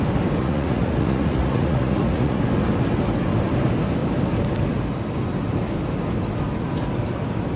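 Intercity bus running at speed, a steady rush of engine and road noise that eases slightly a little past halfway.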